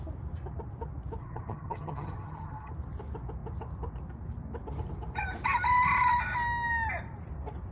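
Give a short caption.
Chickens clucking in rapid runs of short notes.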